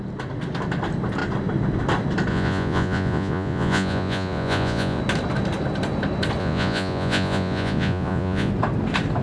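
Rain falling on wet pavement and a puddle: a steady hiss with irregular sharp splashes of single drops close by. It fades in at the start.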